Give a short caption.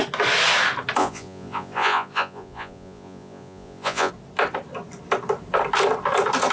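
Clicks, scrapes and rattles of a Singer 7469 Confidence Quilter sewing machine's plastic housing being unscrewed and pried apart by hand with a screwdriver.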